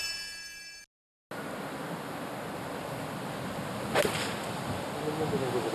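A broadcast transition sting: a whoosh fading out under several high ringing chime tones that stop abruptly about half a second in. After a moment of dead silence, quiet outdoor ambience is heard. About three and a half seconds in, a single crisp click of a golf club striking the ball on a full approach shot rings out.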